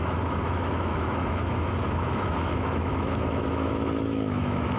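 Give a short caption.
Motorcycle engine running while riding in town traffic, with steady road noise.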